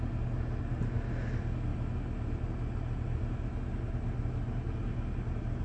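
Fire engine's diesel engine running steadily, a low even hum.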